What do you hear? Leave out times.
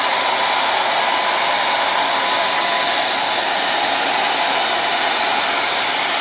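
Handheld hot air dryer running steadily, blowing into a glass Ostwald viscometer to dry out the acetone rinse.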